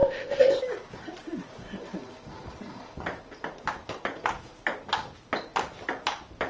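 Table tennis rally: a celluloid-type ping-pong ball hit back and forth, its bounces on the table and strikes off the paddles making a quick, regular run of sharp clicks, several a second, starting about halfway through.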